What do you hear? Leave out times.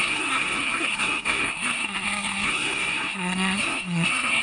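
HPI Savage X 4.6 nitro RC monster truck's small two-stroke glow engine revving up and down over and over as it is driven, with quick throttle blips and short stretches held at steady high revs. Heard up close from a camera mounted on the truck.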